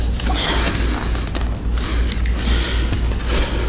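A tight outer sleeve being forced off a wooden watch box: faint, continuous scraping and rustling of the sleeve against the box, with a few small sharp ticks.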